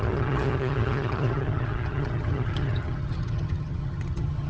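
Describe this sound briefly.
Wind and road rumble on the microphone of a moving e-bike.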